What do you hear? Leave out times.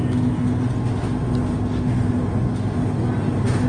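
Supermarket ambience: a steady low hum, typical of refrigerated display cases and store ventilation, under the rumble and light rattle of a loaded wire shopping cart being pushed across a hard floor.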